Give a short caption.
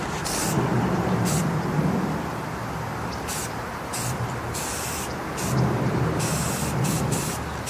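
Aerosol spray paint can hissing in many short bursts and a few longer ones as paint is sprayed onto a wall.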